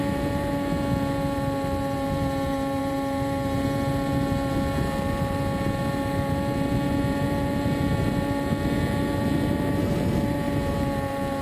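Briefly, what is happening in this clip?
Onboard a radio-controlled Zagi flying wing: its motor and propeller give a steady whine over wind rushing past the airframe.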